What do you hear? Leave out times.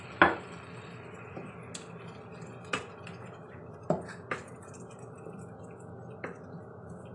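Spice paste and tempeh in an electric wok sizzling as water is poured in.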